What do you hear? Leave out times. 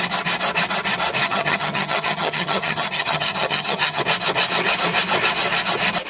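Hand file scraping a silver tube with quick, even back-and-forth strokes.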